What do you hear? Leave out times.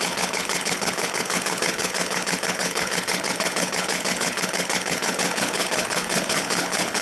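Small two-cylinder, four-stroke model engine in the style of the early John Deere tractor engine, 3/4-inch bore, running steadily on compressed air. It gives a fast, even stream of air exhaust puffs.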